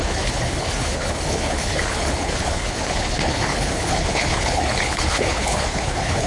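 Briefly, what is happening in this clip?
Steady low rumble of wind buffeting the microphone.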